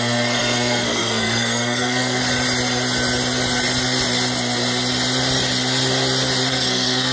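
Two-stroke gas cut-off saw running at high speed, its diamond blade grinding through a concrete sidewalk: a steady engine drone under a dense hiss of cutting. The engine pitch sags slightly about half a second in as the blade bites, then holds steady.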